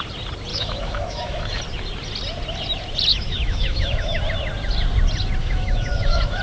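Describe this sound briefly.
Birdsong outdoors: a dense chatter of many small birds chirping high and fast, with lower repeated calls of domestic fowl.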